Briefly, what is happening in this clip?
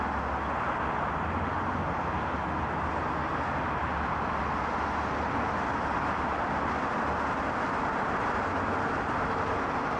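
Highway traffic: a steady, continuous rush of tyres and engines from cars on a multi-lane road, with a low rumble underneath.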